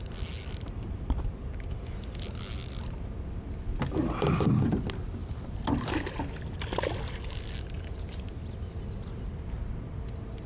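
Spinning reel cranking in two short spells, then a run of knocks and bumps of gear against a small jon boat's hull, the loudest about four seconds in.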